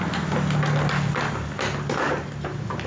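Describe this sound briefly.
Clear plastic packaging crinkling and rustling as it is pulled off a toy by hand, with irregular sharp clicks and knocks of small plastic toy pieces.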